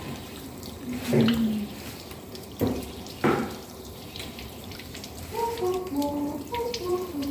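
Kitchen faucet running into a stainless steel sink, with hands working under the stream. There are three sharp knocks in the first half and a run of pitched notes near the end.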